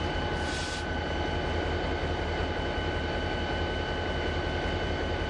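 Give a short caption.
Diesel locomotive engine running steadily, a constant low hum with a steady whine above it, as bilevel commuter cars roll slowly past on the track.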